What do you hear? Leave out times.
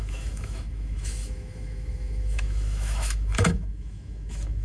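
Sharp clicks and knocks, about six of them, as the rear centre-console lids and the refrigerator compartment of a Mercedes-Maybach S 580 are opened and shut by hand.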